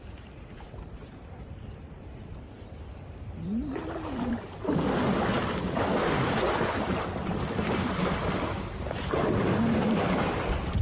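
Elephants splashing and sloshing water at a waterhole. After a quiet start and a brief low call that rises and falls, a loud, rough, surging splash noise sets in about four seconds in and keeps going.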